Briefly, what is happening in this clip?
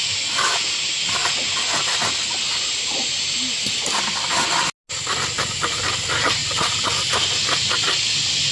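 A steady, high insect chorus of crickets, with many short, irregular scraping and knocking sounds from handwork over it.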